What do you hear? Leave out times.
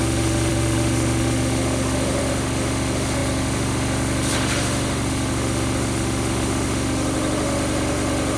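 Motor of a small motorised calf-feeding cart running steadily at an even, unchanging pitch.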